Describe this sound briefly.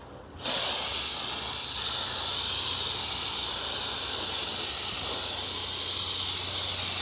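Compressed-air spray gun with a cup, fed by an air hose, hissing as it sprays finish onto carved wood.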